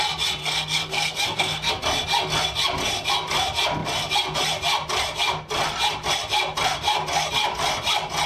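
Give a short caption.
Hand hacksaw with a coarse 18-tooth blade cutting through thick metal bar stock held in a vise, in steady back-and-forth strokes.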